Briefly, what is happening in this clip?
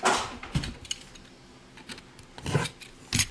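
A 2018 National Treasures Football trading-card box being handled and opened on a table: a string of sharp knocks, light thuds and scraping rustles, about eight in all, as the box is moved and its lid lifted.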